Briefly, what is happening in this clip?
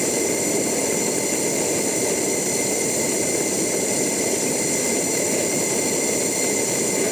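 Gas torch flame burning with a steady, rumbling rush.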